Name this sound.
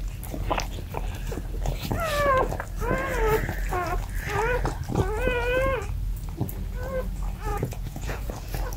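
puppy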